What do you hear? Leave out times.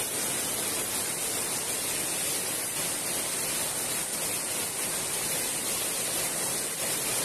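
Very heavy rain pouring down in a steady, dense hiss.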